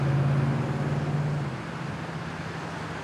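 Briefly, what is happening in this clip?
Steady low hum of idling fire-engine diesel engines over road noise.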